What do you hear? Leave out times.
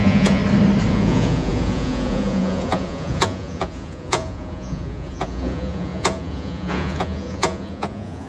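Top-load washing machine's underside mechanism running: repeated light mechanical clicks.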